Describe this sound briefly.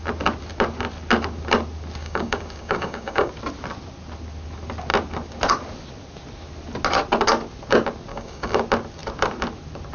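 Cordless drill boring a pilot hole between model railway track sleepers. It runs briefly, stops.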